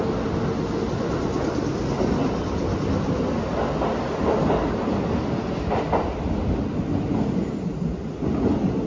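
Kintetsu Aoniyoshi sightseeing express train pulling out of an underground station, wheels clacking over rail joints and points. The sound fades near the end as the train runs off into the tunnel.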